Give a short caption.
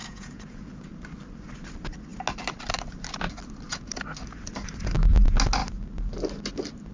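Small clicks, taps and rattles of laptop parts and tools being handled as the trackpad is fitted back into a 2017 13-inch MacBook Pro.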